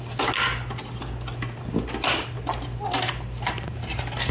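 Hard plastic toy pieces clicking and clattering as they are handled, with a few sharp knocks, the loudest about two seconds in, over a steady low hum.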